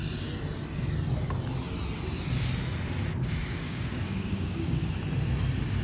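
A steady hiss over a low hum, with a brief dropout about three and a half seconds in.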